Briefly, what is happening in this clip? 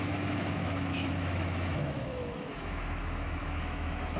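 Heavy diesel engines of an excavator and a mired wheel loader running.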